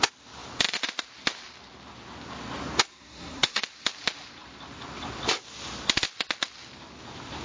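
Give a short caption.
Large Roman candles firing shot after shot, each star launched with a sharp pop. Crackling bursts follow in the air.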